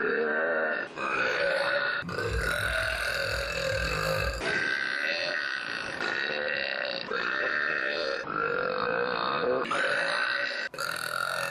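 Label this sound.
burp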